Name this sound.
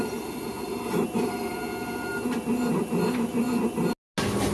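dental milling machine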